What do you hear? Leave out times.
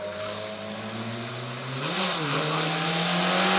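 Small Peugeot hatchback race car's engine revved hard through a slalom, its pitch climbing and dropping as the driver accelerates, lifts and changes gear.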